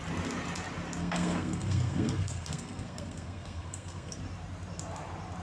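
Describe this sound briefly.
A plastic cooking-oil bottle handled and oil poured into an empty wok: scattered light clicks and knocks over a low steady hum.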